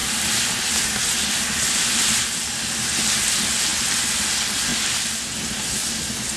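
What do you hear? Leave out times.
Moose meat, mushrooms and vegetables sizzling in a wok over an open wood fire.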